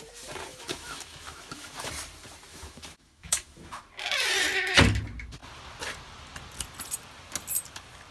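Keys jangling and clicking as a key is worked into a uPVC door's lock, with a heavy door thud about four and a half seconds in.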